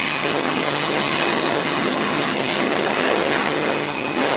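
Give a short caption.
DHC-8-402Q Dash 8 turboprop airliner's PW150A engines and six-bladed propellers droning steadily on approach, with gusts of wind buffeting the microphone.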